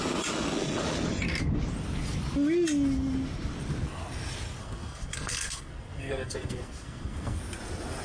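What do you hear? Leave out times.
Caulking gun laying beads of construction adhesive on a ceiling panel, with scattered sharp clicks from its trigger, over a steady rumbling noise and a few brief muffled voices.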